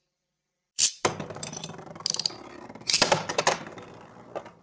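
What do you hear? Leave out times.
Beyblade Burst spinning tops clashing in a plastic stadium.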